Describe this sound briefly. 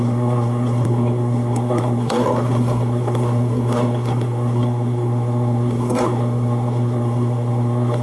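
A steady low hum in a small tiled room, broken by a few short knocks and rustles from the cardboard camcorder box being handled.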